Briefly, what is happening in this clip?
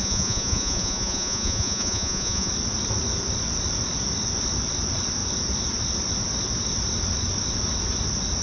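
Steady late-summer insect chorus: a continuous high-pitched trill with a faint regular pulsing beneath it. An uneven low rumble runs underneath.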